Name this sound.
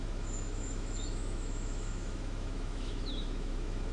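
hum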